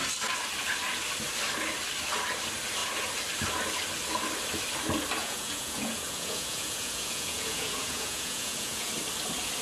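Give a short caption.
Kitchen tap turned on and running steadily into a pot while small red peas are washed in it, with a few light knocks of the pot.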